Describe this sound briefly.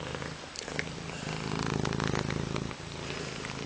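Domestic cat purring steadily, close against the microphone.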